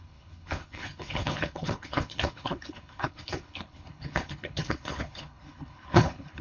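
A tarot deck being shuffled and handled: a quick run of soft card flicks and taps, starting about half a second in, with a few louder snaps near the end.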